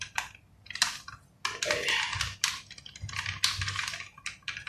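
Plastic sachet of coconut milk powder crinkling and crackling in the hands as the powder is shaken out into a bowl: an irregular run of short crackles and rustles.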